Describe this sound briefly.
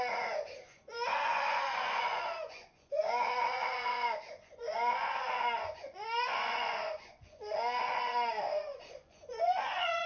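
Toddler crying in long wails, one after another, about a dozen of them with short breaths between, the pitch bending up and falling away in each. A fretful cry of frustration at not being let outside.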